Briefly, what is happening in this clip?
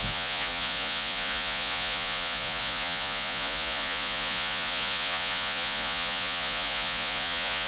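A loaded three-axle dump truck running while its bed tips up, crushed stone pouring off the back in a steady, even hiss.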